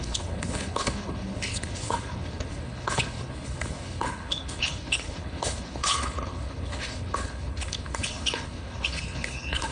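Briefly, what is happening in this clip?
Pickleball rally.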